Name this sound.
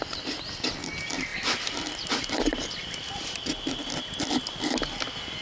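knife peeling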